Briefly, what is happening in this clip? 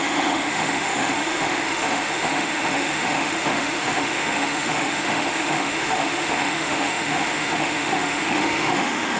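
Food processor motor running steadily, whipping mascarpone and cream cheese with sugar in the bowl.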